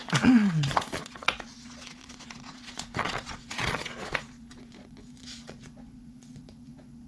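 Pages of a glossy booklet being flipped, rustling and crinkling in two spells, one starting just after the start and another about three seconds in.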